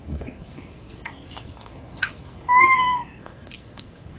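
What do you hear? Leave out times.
A young bonnet macaque being hand-fed.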